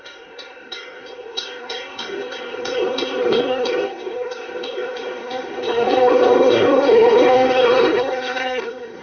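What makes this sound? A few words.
train horn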